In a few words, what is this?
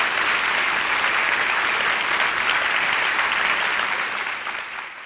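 applause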